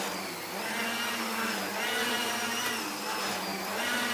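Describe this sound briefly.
Numatic Henry HVR200 vacuum cleaner's 620 W single-speed motor running, drawing air through an Airobrush air-driven turbo brush as it is pushed back and forth over a rug.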